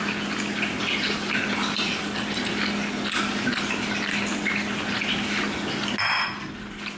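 Fingers picking through pieces of boiled octopus tentacle in a small bowl: light, scattered clicks and taps against the bowl over a steady low hum, with one louder brief noise about five and a half seconds in.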